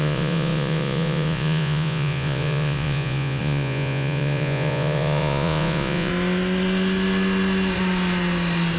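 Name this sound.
motorcycle engine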